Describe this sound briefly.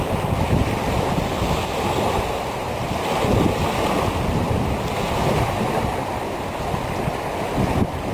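Wind on the Danube buffeting the microphone in gusts, over choppy river water with small waves splashing in along the shore.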